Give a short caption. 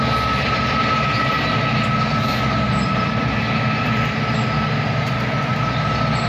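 Steady outdoor background rumble of a town, with a faint steady high whine over it.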